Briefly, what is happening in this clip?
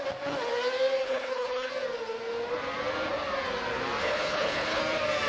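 Naturally aspirated, peripheral-ported 26B four-rotor Wankel engine of a Mazda RX-7 FD3S drift car, revving hard through a drift.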